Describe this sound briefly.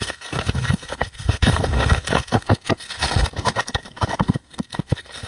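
Loud thumps and knocks of gear being handled at a pickup truck's tailgate and set into a plastic sled, three big ones with rustling between. A long run of quick scuffs and crunches follows.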